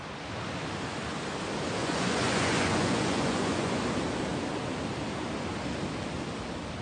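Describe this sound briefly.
Small waves breaking and washing up a pebble beach. Each wave is a rush of surf that swells and fades, about five of them.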